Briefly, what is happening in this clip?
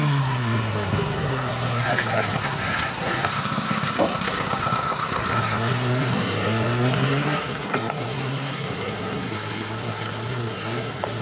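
Small 4x4 off-roader's engine revving up and down again and again as it spins its wheels on snow.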